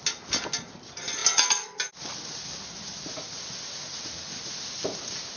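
Galvanised steel gate and hurdles clanking and rattling as the gate is swung open, with a loud cluster of ringing metal clangs about one and a half seconds in. The sound cuts off sharply at about two seconds, and a steady soft rustle follows as lambs move about in deep straw.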